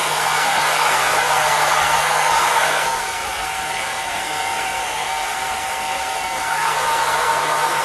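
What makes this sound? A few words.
heat gun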